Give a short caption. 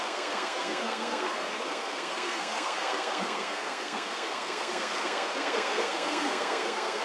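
Heavy rain falling in a steady hiss.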